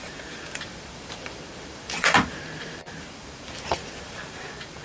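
A few sharp plastic clicks from a small clear plastic container being handled: a loud double click about two seconds in and a lighter single click near four seconds, over quiet room tone.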